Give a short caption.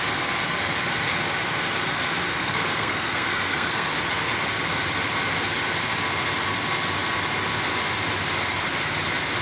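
Belt-driven rice mill running steadily while milling sun-dried paddy into rice: a constant loud machine drone with a few steady whining tones over it.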